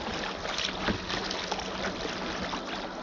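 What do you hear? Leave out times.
Water splashing and lapping against the bow of a plastic sea kayak as it is paddled through light chop, with irregular splashes and knocks, under a steady low hum.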